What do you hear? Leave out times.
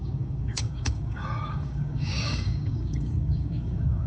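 A distressed man breathing and sniffling in short hissing breaths.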